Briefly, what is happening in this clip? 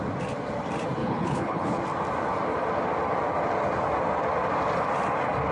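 Antonov An-225 Mriya's six Progress D-18T turbofans at takeoff thrust: a continuous heavy jet noise with a held tone, growing steadily louder as the aircraft lifts off and climbs toward the listener.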